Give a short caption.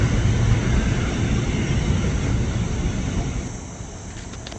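A freight train rumbling as it pulls away into the distance.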